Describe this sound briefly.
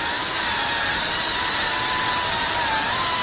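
Tiny whoop FPV drone's motors and propellers whining steadily at high pitch.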